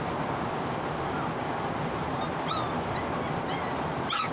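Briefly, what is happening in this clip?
A dog whimpering and yelping.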